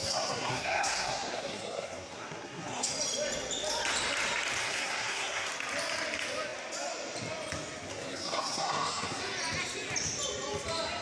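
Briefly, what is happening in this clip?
Basketball bouncing on a hardwood gym floor during a youth game, with players' and spectators' voices carrying over it. Everything echoes in the large gym.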